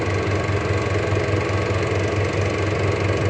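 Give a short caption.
Cine film projector running steadily: a constant motor hum with the fast, even clatter of the film-advance mechanism.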